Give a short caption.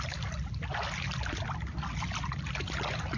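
Shallow floodwater splashing and trickling in short irregular bursts as someone wades through it, with a steady low rumble underneath.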